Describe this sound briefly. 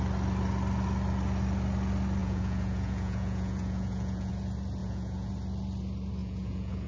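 Small Mitsubishi rice combine harvester running close by as it cuts and threshes rice: a steady engine drone with the machine's mechanical noise over it.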